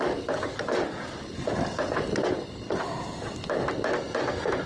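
Wooden spatula scraping and knocking against a pot as leftover rice is stirred and fried on a camp stove: irregular short clicks and scrapes over a low hiss of frying.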